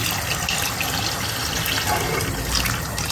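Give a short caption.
Water being poured from a jug onto a lentil and vegetable mixture in an enamelled cast-iron pot, a steady splashing pour that covers the lentils.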